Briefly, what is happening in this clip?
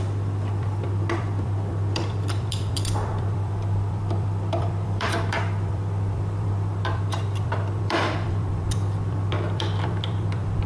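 Metal coins clinking and clattering on a tile floor, as scattered sharp clicks with short ringing tails.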